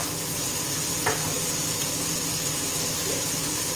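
Octopus, diced zucchini and cherry tomatoes sizzling in a frying pan, a steady hiss with a low hum underneath. Two light clicks come in the first second and a half.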